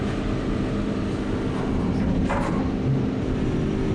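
Steady low mechanical hum, with a short rushing, scraping noise about halfway through.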